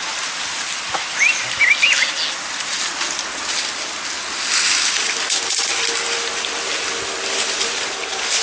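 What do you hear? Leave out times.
Outdoor natural ambience.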